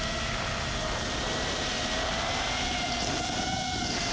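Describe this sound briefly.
FPV quadcopter's T-Motor F60 Pro II 2700KV brushless motors whining at a steady pitch, heard from on board with the rush of wind and prop wash.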